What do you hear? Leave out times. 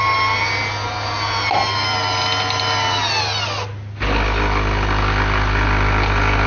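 De'Longhi Eclipse Dolce Gusto capsule machine brewing.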